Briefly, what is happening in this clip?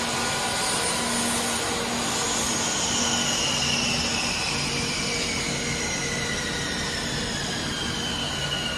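Machinery of a can-making production line running: a steady mechanical drone with constant hum tones.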